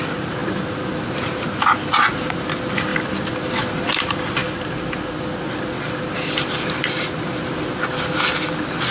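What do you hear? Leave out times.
Irregular sharp clicks, taps and short paper rustles as a small plastic mini thermal label printer is handled: its lid is opened and closed and its printed paper strip is torn off.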